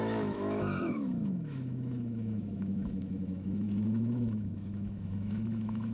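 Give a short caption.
Corvette V8 revving high.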